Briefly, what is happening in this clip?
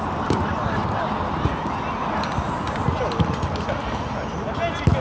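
A football being kicked during play: a series of sharp, irregular thuds.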